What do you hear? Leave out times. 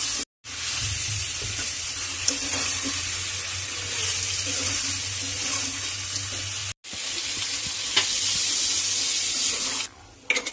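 Pigeon meat and potato pieces sizzling in a hot metal wok, with a spatula scraping and knocking against the pan as they are stirred.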